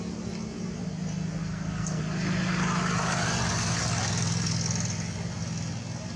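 A motor engine running steadily, growing louder about halfway through and then fading again.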